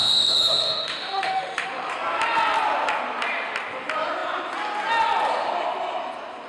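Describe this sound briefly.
Basketball game in a gym.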